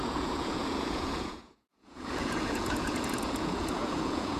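Steady wind rushing on the microphone, a low rumble with hiss. It cuts out to silence for a moment about one and a half seconds in, then returns.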